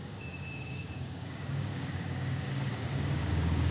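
Low steady background rumble that grows slowly louder, with a short faint high tone in the first second and a light click of knitting needles about three seconds in.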